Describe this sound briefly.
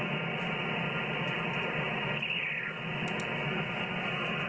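HF transceiver's speaker on 27.590 MHz upper sideband: a steady hiss of band noise, cut off above about 3 kHz by the receive filter, with faint, garbled sideband voices drifting in and out and a few brief dips in level.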